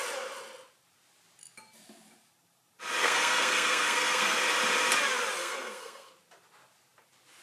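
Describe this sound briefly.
Electric hand mixer whisking egg whites and sugar into meringue in a glass bowl.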